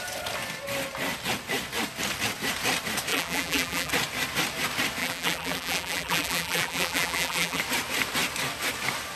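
Small hand pruning saw cutting through a woody green tea bush stem in fast, even back-and-forth strokes, with a short pause near the end before a few more strokes.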